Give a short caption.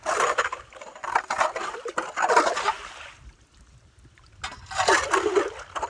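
Hand-cranked ice auger drilling through the ice, its blades cutting in uneven stretches.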